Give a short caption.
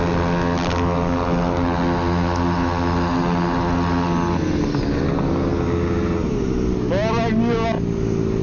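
The Honda Vario scooter's engine runs at full throttle at high speed, a steady engine note with wind noise, held almost level while the speed climbs.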